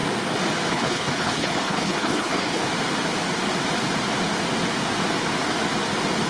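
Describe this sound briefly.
Ozone Falls, a tall plunge waterfall, pouring into its pool with a steady rushing roar of falling water.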